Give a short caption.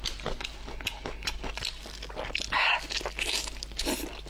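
Close-miked chewing and biting of home-braised pork ribs: a rapid, continuous run of mouth clicks and smacks.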